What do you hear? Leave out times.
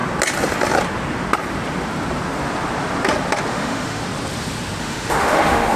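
A stunt scooter's wheels rolling on concrete pavement, broken by many sharp clacks and knocks as the scooter lands and hits a concrete ledge during repeated trick attempts.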